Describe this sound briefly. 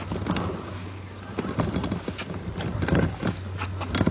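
A walking frame knocking and rattling as a man walks with it.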